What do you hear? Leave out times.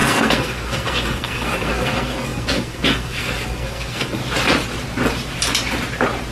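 A black nylon backpack being taken off and handled: fabric rustling, with scattered light clicks and knocks from its straps and metal buckles.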